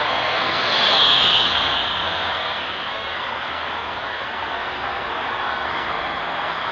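Road traffic passing on a multi-lane city street: a city bus drives by, its noise swelling to a peak about a second in and fading, followed by the steady hiss of tyres and engines from passing cars.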